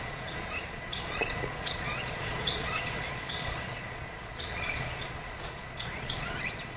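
Tropical forest birds chirping and calling in many short, sharp notes, over a steady high-pitched drone of crickets or other insects.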